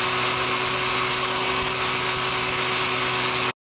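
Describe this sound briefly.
A power tool with a 100-grit sandpaper disc runs at a steady speed, sanding the rust off the ends of a differential spider-gear cross.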